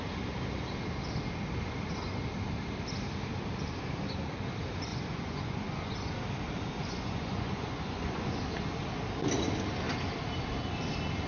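Sandstorm wind blowing, a steady low rumble, with faint short high peeps repeating every second or so and a single sharp click about nine seconds in.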